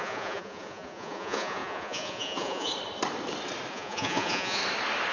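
Tennis rally on an indoor hard court: sharp racket hits and ball bounces every half second or so, with brief high squeaks of shoes on the court, then applause building near the end.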